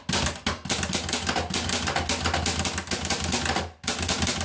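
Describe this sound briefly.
Imperial portable manual typewriter being typed on.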